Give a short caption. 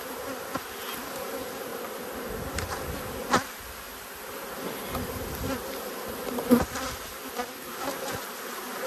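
A mass of honeybees buzzing around an open hive, a steady hum from a disturbed colony with many bees in the air.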